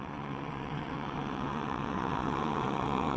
Soundscapes > Urban
voice 14-11-2025 2 car
CarInTampere, vehicle, Car